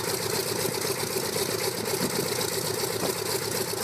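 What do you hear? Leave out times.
Vought F4U Corsair's Pratt & Whitney R-2800 eighteen-cylinder radial engine idling steadily, loud and even, with the propeller turning.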